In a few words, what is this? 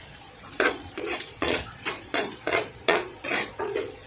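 spoon in pan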